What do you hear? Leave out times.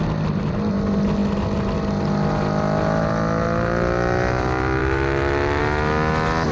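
Sportbike engine under hard riding on a race track, pitch climbing through each gear and stepping down at the shifts.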